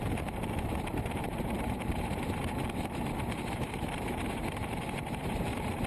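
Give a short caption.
Motorcycle engine running steadily at motorway cruising speed, with heavy wind rush on the microphone.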